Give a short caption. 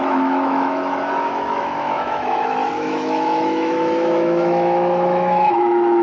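Race car engine heard from inside the cockpit, pulling hard under load.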